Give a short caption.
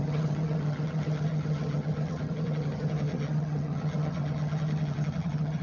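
Diesel engine of a Wirtgen SP-15 slipform kerb paver running steadily under working load, a constant low hum.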